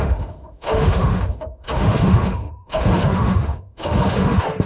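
Predator 212 single-cylinder four-stroke engine being pull-started with its recoil starter: five quick pulls about a second apart, each cranking the engine over briefly, without it catching and running.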